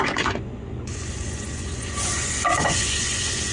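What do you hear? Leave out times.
Butter sizzling in a frying pan while a spatula scrapes and taps across the pan surface in a quick series of strokes.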